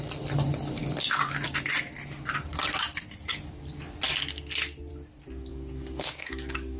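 Eggs being cracked open over a glass measuring cup: a series of short, sharp shell cracks and taps, several seconds apart.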